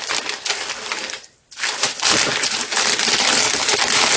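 Small plastic bags of resin diamond-painting drills being handled: the bags crinkle and the drills give off dense small clicks. There is a brief silent gap about one and a half seconds in.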